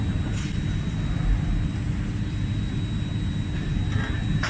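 Steady low machinery rumble of an automated forging line running between press blows, under a constant thin high whine. Two short sharp hisses cut in, about half a second in and again near the end.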